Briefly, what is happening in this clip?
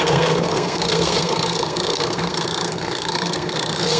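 Motorized sewer drain-cleaning machine running steadily with a constant hum and some rattling as it works to clear a clogged sewer main.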